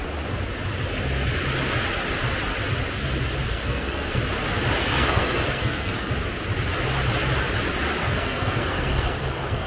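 Sea waves breaking and washing on a sandy beach, the surf swelling about halfway through, with wind buffeting the microphone as a fluttering rumble.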